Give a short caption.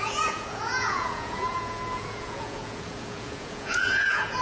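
Children's voices calling out.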